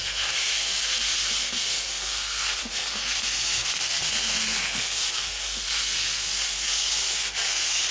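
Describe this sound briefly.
A paper towel wiped back and forth across an enamelled gas stovetop.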